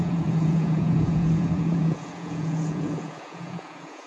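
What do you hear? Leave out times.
Heavy diesel engines running as tractors pack chopped corn silage on the pile.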